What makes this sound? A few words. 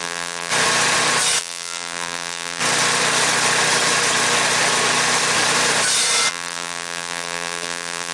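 buzz saw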